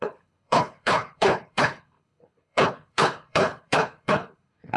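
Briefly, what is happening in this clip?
Rubber mallet striking a block of wood laid over a headset cup, driving the bottom bearing cup into a scooter's head tube. One blow.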